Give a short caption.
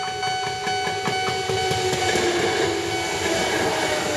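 Japanese level-crossing alarm ringing in a steady repeating pattern, growing louder.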